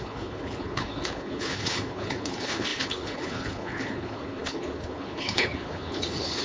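Fingers mixing and scooping rice on a metal plate, with light scattered clicks and taps of eating, and a louder clink near the end as a metal spoon is moved in the glass curry bowl.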